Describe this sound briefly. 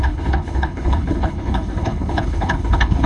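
Lister JP2 two-cylinder diesel of a narrowboat running with a steady, even beat.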